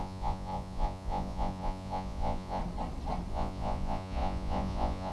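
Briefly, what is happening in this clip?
GWR 0-6-0 pannier tank steam locomotive 9644 working a train.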